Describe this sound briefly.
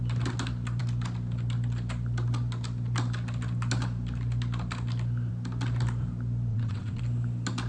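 Typing on a computer keyboard in irregular bursts of quick key clicks with short pauses between, over a steady low hum.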